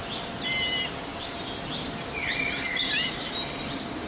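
Small birds chirping over a steady faint hiss, with scattered short calls and a louder, very high falling whistle near the end.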